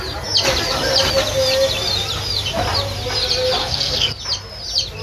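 A brood of baby chicks peeping continuously, many short, high, falling peeps a second overlapping one another.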